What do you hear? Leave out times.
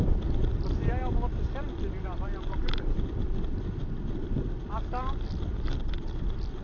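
Wind buffeting the microphone of a bicycle-mounted camera, with the rumble of road-bike tyres on asphalt running steadily underneath.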